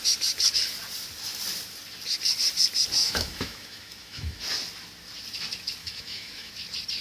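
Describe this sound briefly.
Small birds chattering.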